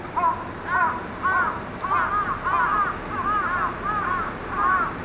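Crows cawing: a string of short, harsh caws starting about half a second in, repeating about twice a second and overlapping in the middle.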